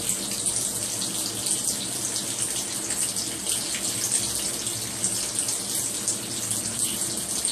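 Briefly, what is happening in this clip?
A thin stream of running water splashing onto a turtle's shell and a wet tiled floor.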